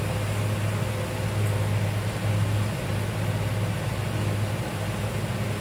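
A steady low hum over an even background hiss, without a break or a clear stroke.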